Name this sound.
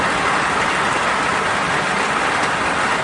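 rain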